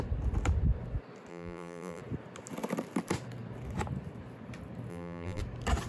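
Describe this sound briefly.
A cardboard box of a UV LED nail lamp being opened by hand: tape and flaps tearing and scraping, and the wrapping inside rustling and crinkling. The sounds come as scattered sharp clicks and knocks.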